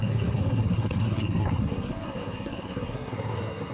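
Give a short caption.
Motor scooter's small engine running at a standstill, with other traffic going by.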